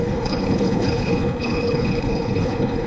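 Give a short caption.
Magnetic stirrer running under a beaker of solution: a steady low rumble with a faint constant hum and high whine above it.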